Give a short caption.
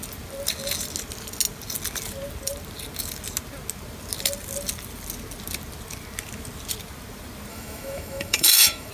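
Hard-boiled eggs being cracked and peeled by hand over a glass plate.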